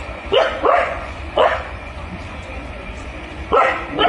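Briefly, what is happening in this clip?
An electric local train pulls away.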